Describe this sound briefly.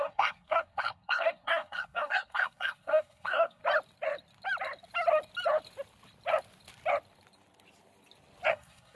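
Beagle hounds in full cry on a scent trail.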